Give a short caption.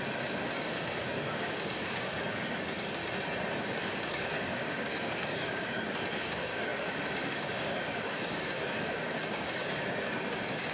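A long string of covered grain hopper cars rolling past: the steady loud rumble of steel wheels on rail, with clicking as the wheels cross rail joints.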